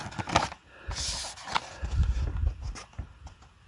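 Carded diecast cars in plastic blister packs rustling and scraping against each other as they are handled and pulled from a case box, in short irregular bursts with a few soft bumps. The handling dies away near the end.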